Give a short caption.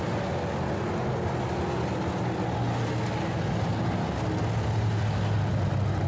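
Dirt super late model race cars' V8 engines running at racing speed around the track, a loud, steady drone of the field.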